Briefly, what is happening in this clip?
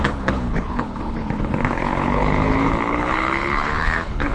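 Yamaha RX100's single-cylinder two-stroke engine running as the bike is ridden, its revs climbing and falling several times, with brief dips between the climbs.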